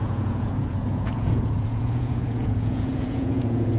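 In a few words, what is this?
engine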